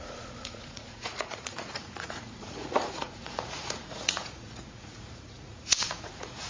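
Handling noise: rustling with a series of light clicks, two of them sharper than the rest, over a faint steady hum.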